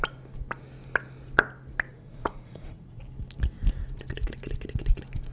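Close-miked ASMR mouth and hand sounds: sharp wet clicks and pops about twice a second, turning about halfway through into a quicker run of softer clicks and crackles. A faint low hum sits under them.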